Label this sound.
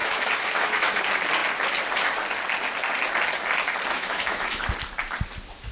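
audience applause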